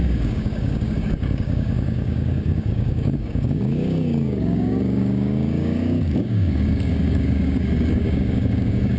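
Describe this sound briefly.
2009 Yamaha R1's crossplane inline-four engine on a slow ride, heard close up from the bike.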